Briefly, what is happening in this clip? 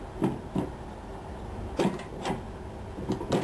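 Acrylic top plate of an electrolysis cell being fitted down over its steel rods.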